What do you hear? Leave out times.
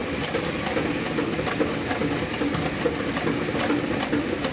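Industrial microwave dryer line for mealworm larvae running steadily: a constant machine hum with a dense rattling clatter.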